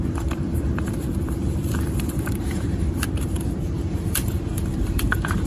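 Folding Allen key turning the bar-cover bolt of an electric pole chainsaw, with faint scattered clicks of metal on metal and plastic and one sharper click about four seconds in, over a steady low hum.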